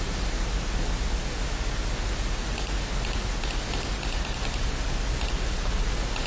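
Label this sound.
computer mouse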